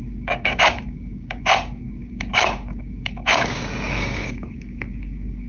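Wooden matchstick struck repeatedly against the striker strip on the side of a matchbox: several short scrapes, then a loud strike about three and a half seconds in as the match catches, followed by about a second of hiss as the head flares.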